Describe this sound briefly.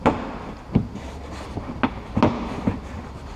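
Plastic wheel-arch liner and bumper trim of a car being pulled and flexed by hand, giving irregular sharp clicks and knocks of hard plastic, with some rubbing between them.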